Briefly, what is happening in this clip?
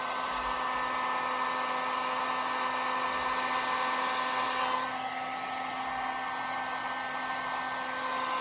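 Handheld electric heat gun blowing steadily, a hiss of hot air with a fan-motor whine, shrinking heat-shrink tubing over soldered wire joints.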